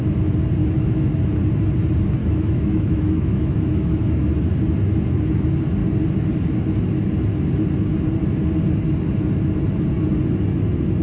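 Cabin noise of a Boeing 777-300ER climbing out after takeoff, heard over the wing: its GE90-115B engines and the rushing air give a loud, steady low rumble with a constant hum.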